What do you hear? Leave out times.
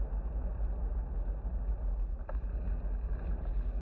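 Steady, deep rumbling wind buffeting on a GoPro microphone while riding a bicycle, with scattered light ticks throughout.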